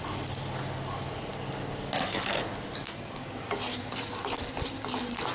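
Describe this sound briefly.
Wooden spatula stirring coriander seeds and whole spices dry-roasting in a small kadai: the seeds rattle and the spatula scrapes the pan, with a low sizzling hiss and occasional sharper taps against the metal.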